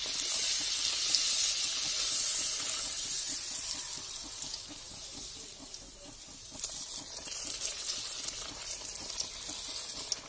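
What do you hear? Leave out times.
Puri deep-frying in hot oil in a kadai.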